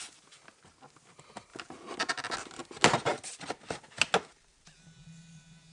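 Plastic under-dash cover panel being handled and pulled free: rustling, then a quick series of plastic clicks and snaps as it is pried off its clips, two of them louder than the rest. A steady low hum comes in near the end.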